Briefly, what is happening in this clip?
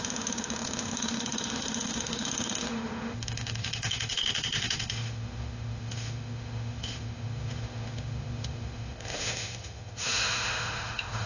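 A metal whisk beating egg yolks and sugar in a ceramic bowl.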